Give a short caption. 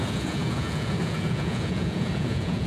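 BNSF freight train of open-top hopper cars rolling past: a steady rumble and rattle of steel wheels on the rails.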